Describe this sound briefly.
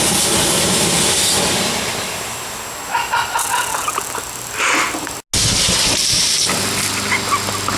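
A hairspray aerosol can, punctured by an air-rifle pellet, venting with a loud hiss as the spray burns.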